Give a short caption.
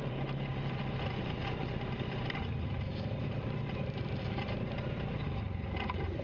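Polaris RZR XP 900 side-by-side's parallel-twin engine running while driving over a rough gravel trail.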